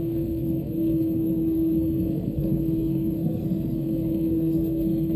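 Airbus A320-214's CFM56 jet engines running at low power on the ground, heard from inside the passenger cabin over the wing: a steady rumbling hum with one constant droning tone.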